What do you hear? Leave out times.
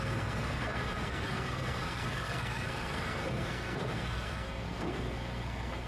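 Pipe-handling conveyor machinery running with a steady low hum.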